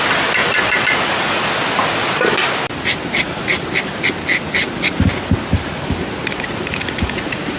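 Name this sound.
cooking pot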